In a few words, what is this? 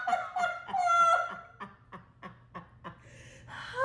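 laughter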